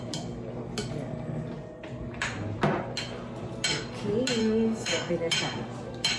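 A serving spoon stirring thick macaroni salad in a glass mixing bowl, knocking and scraping against the glass in about a dozen sharp clicks, irregular and roughly every half second.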